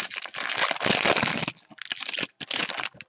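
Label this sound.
foil wrapper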